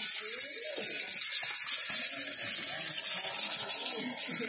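Paper pad with Autosol metal polish rubbed hard over a motorcycle engine's aluminium crankcase cover: a dry scrubbing in quick, even back-and-forth strokes, several a second, as the dull metal is polished to a shine.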